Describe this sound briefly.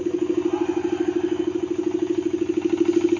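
Water purifier's internal pump running with a steady, rapidly pulsing hum.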